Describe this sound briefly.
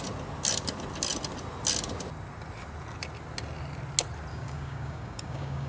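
Ratchet wrench driving a 12 mm socket on an extension, backing out a bolt that holds the air intake box. A few loose clicks come first.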